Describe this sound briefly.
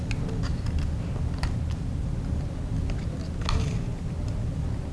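Small scattered plastic clicks and ticks as the Blade Nano CP X's ball links are pressed and snapped onto the rotor head.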